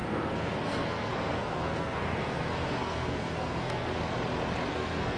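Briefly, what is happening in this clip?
Single-engine Piper PA-28 Warrior's four-cylinder piston engine running steadily as the plane flies by, heard from the ground under a steady rush of wind noise.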